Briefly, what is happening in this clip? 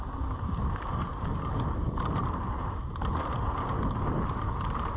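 Mountain bike descending a dirt singletrack: wind rushing over the microphone, tyres rolling on dirt, and frequent clicks and rattles from the bike jolting over bumps.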